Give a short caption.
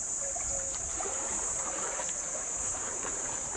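Insects shrilling steadily at a high pitch.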